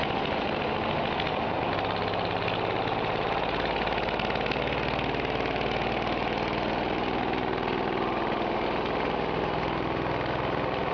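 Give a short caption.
Engine of a Nimbus Junior 2 site dumper (Motorjapaner) running steadily while it pushes snow with a front plow blade.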